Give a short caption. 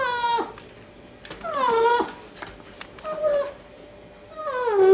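Coypu (nutria) crying while being stroked.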